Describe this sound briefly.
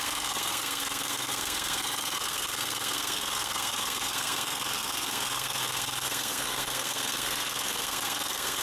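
Fire truck's engine running steadily, driving its water pump to feed the hose, with an even hum and a constant hiss.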